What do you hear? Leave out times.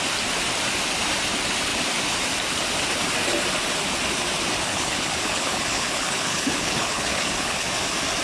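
Water from a row of fountain jets splashing steadily into a shallow pool, a constant even rush of water.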